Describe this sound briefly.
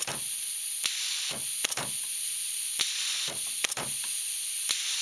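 Homemade pneumatic cylinder, built from a screen door closer and driven by a solenoid air valve, cycled repeatedly.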